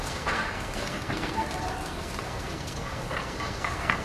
Osaka Tennōji district, entrance to Shitennoji Temple - entrance to Shitennoji Temple
visitors passing, steps, conversations, bell in the distance